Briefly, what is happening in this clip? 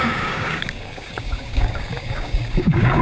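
A scuba diver's regulator breathing underwater, heard through a GoPro housing, with slow breaths. Each exhale is a long gurgling rush of bubbles, about five in all. Between them, each inhale through the regulator comes as a shorter hissing tone.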